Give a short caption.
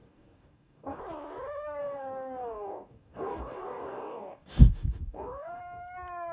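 Kitten yowling while it wrestles a plush toy.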